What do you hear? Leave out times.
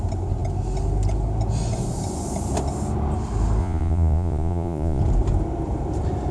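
Car driving through town streets, heard from inside the cabin: a steady low engine and tyre rumble.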